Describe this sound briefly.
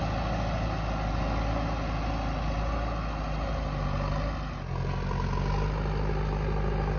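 JCB 3DX backhoe loader's diesel engine running steadily as the machine works soil with its front loader bucket.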